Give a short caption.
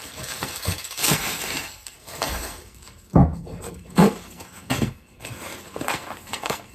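Black plastic garbage bags and paper mailer envelopes rustling and crinkling as hands dig through them and open packages, with some tearing. Irregular crackles with a few sharp louder ones.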